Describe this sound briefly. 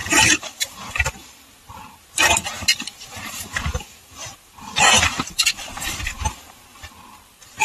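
Plastic clothes hangers being handled.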